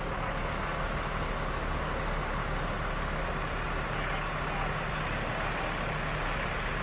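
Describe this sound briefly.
Diesel engine of a Mercedes-Benz OH 1526 coach idling steadily.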